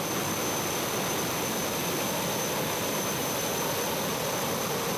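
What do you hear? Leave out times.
Rolls-Royce Derwent centrifugal-flow turbojet running on a full-power test: a steady high whine over a loud continuous roar.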